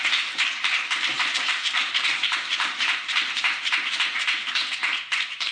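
Audience applauding, many hands clapping at once, dying away near the end.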